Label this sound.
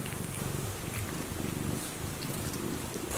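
cat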